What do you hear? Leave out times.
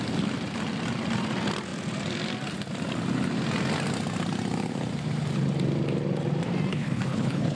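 Many large cruiser and touring motorcycles riding past slowly in a long column, their engines making a continuous low rumble that swells as groups of bikes go by.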